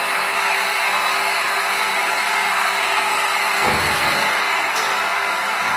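Heat gun running steadily, blowing hot air over an 18650 battery to shrink a new plastic wrap onto it.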